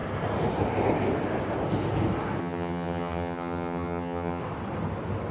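Steady broad rumble of an airplane flying over, swelling slightly about half a second in and then holding.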